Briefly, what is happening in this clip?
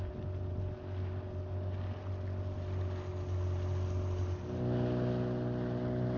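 Small boat's outboard motor running steadily under way, with water noise along the hull.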